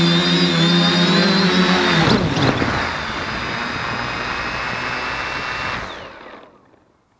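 Quadcopter's electric motors and propellers buzzing, heard from its onboard camera, with a high whine above the drone. A little over two seconds in, the pitch and level drop sharply as the craft sets down and throttles back. A softer hum runs on, then fades away around six and a half seconds in, leaving near silence.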